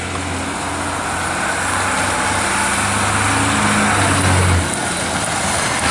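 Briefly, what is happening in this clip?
DAF fire engine's heavy diesel engine running close by, with a low steady drone and tyre and road noise.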